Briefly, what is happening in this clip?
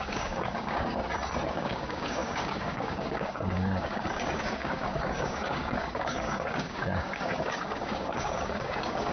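Light drizzle pattering steadily as a dense crackle of tiny drops.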